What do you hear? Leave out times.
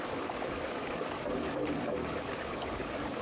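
Shallow stream rushing steadily over rocks.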